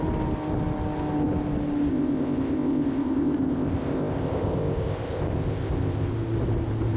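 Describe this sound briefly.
Outboard motor driving a small jon boat.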